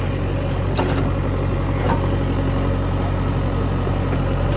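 JCB 3DX backhoe loader's diesel engine running steadily while the backhoe digs, with a few faint knocks.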